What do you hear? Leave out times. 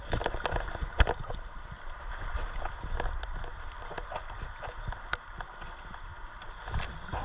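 River water flowing and sloshing close to the microphone.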